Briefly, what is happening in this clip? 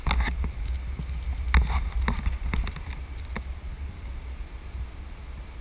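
Wind rumbling on a helmet camera's microphone.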